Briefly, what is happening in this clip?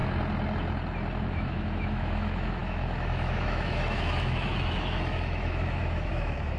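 Mahindra 415 DI tractor's diesel engine running steadily while it pulls a nine-tine spring cultivator through the soil.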